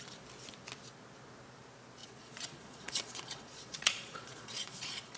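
Basketball trading cards being flipped through by hand, each card slid off the top of a stack: short papery swishes and taps roughly once a second, the sharpest about three and a half seconds in.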